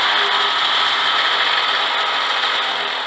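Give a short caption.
Polaris snowmobile engine running under load as it tows a wooden beam drag along the trail, its pitch dipping and recovering a few times.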